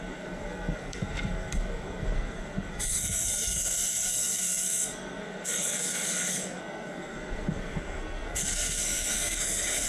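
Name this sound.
spray gun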